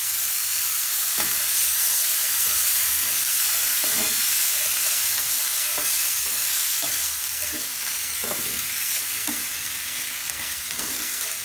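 Water and ketchup sizzling with a steady hiss in a hot, oily frying pan of sweet peppers and onions. A utensil stirs through it, knocking against the pan now and then.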